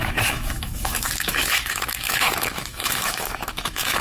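Foil wrapper of a Topps Big League baseball card pack crinkling and tearing as it is ripped open by hand. There is a steady run of crackles, with a louder rip about four seconds in.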